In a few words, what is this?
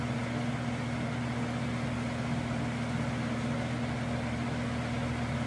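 hum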